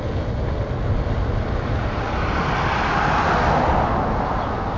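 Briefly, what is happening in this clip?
Steady wind rumble on the microphone and road noise from a moving bicycle.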